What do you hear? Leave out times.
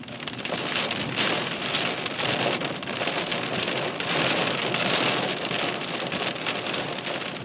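Heavy rain drumming on a car's windshield and roof, heard from inside the car, swelling and easing in waves with a dense patter of drops.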